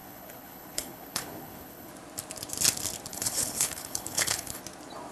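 A sealed trading-card pack's foil wrapper being torn open by hand, crinkling in a run of short crackles for about two seconds, starting about two seconds in, after a couple of faint clicks.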